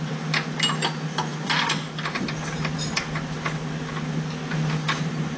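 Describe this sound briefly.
Scattered metallic clinks and clicks of hand tools and bolts being worked on a car's undercarriage.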